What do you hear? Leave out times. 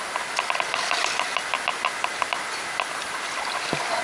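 Sea water sloshing against a camera held at the surface.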